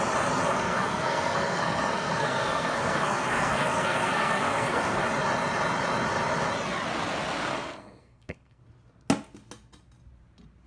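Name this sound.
blowtorch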